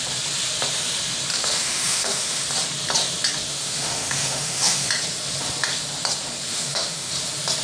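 Minced pork and holy basil sizzling in a hot wok while a metal spatula stir-fries them, scraping and clinking against the pan at irregular intervals, roughly once or twice a second.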